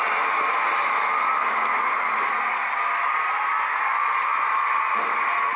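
Studio audience cheering, a steady rushing haze of crowd noise heard through a television's speaker, just before the performance begins.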